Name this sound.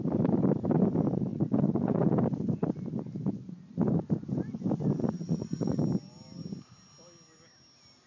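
RC plane motor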